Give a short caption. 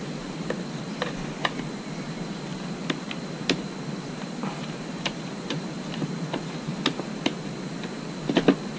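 Scattered light clicks and taps of hands working small parts in a motorcycle's electrical bay: a Phillips screwdriver on the screws that hold the stock TCI ignition unit, and plastic wiring connectors being handled. They come over a faint steady hiss.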